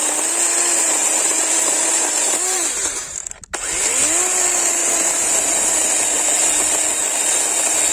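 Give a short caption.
DeWalt DCCS620 20V brushless cordless chainsaw cutting through a wooden board.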